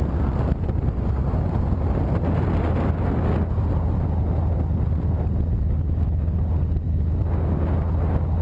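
Riding motorcycle: steady wind rushing over the microphone over a low, even rumble of engine and road noise.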